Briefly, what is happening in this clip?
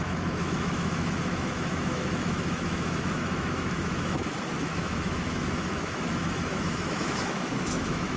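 Heavy diesel engines running.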